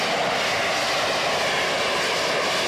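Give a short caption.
AV-8B Harrier II hovering, its Rolls-Royce Pegasus vectored-thrust turbofan at high power: loud, steady jet noise whose tone wavers slowly as the aircraft holds and drifts in the hover.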